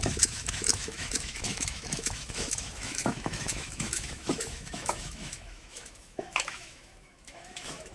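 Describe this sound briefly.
Stone roller rubbed back and forth over a wet flat grinding stone (sil-batta) in repeated scraping strokes, grinding wet spice paste.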